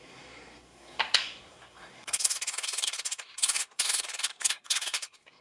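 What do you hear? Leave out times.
Rocker arms and rocker shafts being fitted into the cam housing of a Porsche 911 flat-six engine: scattered metal clicks and scrapes.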